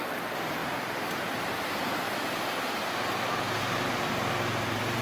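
Street traffic noise, a steady even hiss of passing vehicles, with a vehicle's low engine hum building about three and a half seconds in and cutting off suddenly at the end.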